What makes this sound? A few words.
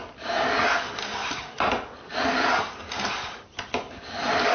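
hand plane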